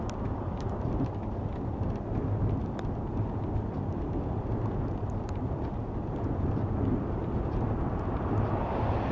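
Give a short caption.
Wind rushing over a dashcam microphone wrapped in a plastic bag during a slow, rainy ride.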